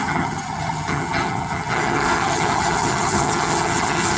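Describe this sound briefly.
Excavator engine running while the machine tears through a demolished house, with irregular loud cracks and clatters of breaking wood and metal debris over the steady rumble.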